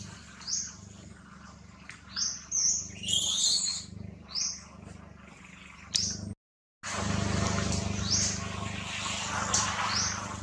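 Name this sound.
bird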